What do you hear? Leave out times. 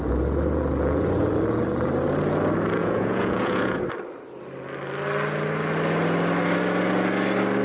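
Car engine pulling up through the gears in a series of rising revs, heard from inside a Ford Mustang's cabin.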